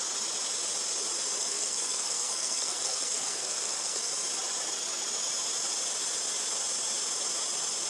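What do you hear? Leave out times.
A steady, high-pitched drone of an insect chorus.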